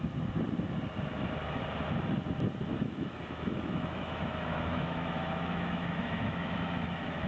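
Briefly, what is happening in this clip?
New Holland tractor running steadily while pulling a Monosem eight-row maize planter, with a steady whine above the engine that dips slightly in pitch now and then.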